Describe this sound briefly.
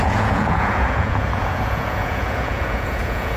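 DB Cargo Siemens Vectron electric locomotive hauling a freight train of covered wagons and tank cars, approaching and passing.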